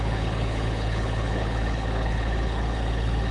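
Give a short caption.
An engine running steadily at an even speed.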